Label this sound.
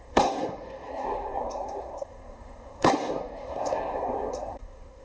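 pistol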